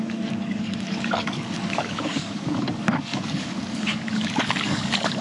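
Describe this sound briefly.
Boat motor running steadily while trolling, with scattered clicks and knocks from rod handling close to the microphone.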